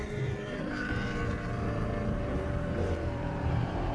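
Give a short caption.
BMW E93 M3's S65 naturally aspirated V8 running through a Dinan exhaust.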